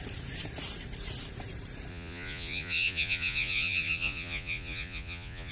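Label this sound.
bird flock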